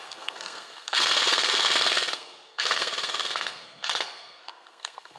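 Airsoft electric gun firing on full auto: a burst of about a second, a shorter burst a moment later, then a brief third burst.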